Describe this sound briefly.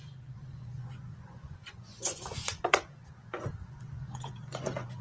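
Wooden speaker-box panels being handled and rubbed against each other.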